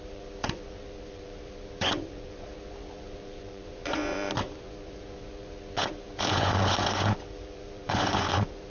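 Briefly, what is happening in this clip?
Electric arc welder tack-welding three steel nuts together: six short bursts of arc crackle.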